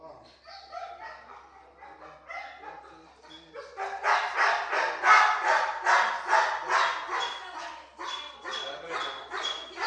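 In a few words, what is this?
dog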